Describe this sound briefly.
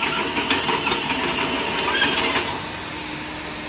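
Yanmar YB451U mini excavator travelling on steel tracks, the track links clattering and squealing against the rollers and concrete over the running diesel engine.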